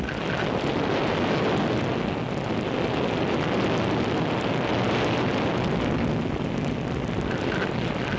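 Jupiter-C rocket engine at liftoff: a loud, steady rushing noise, heaviest in the low end, on an old newsreel soundtrack.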